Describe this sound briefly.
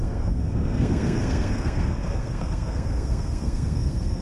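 Wind buffeting the microphone of a camera moving downhill, a steady rumbling rush, with the hiss of a board sliding over packed snow.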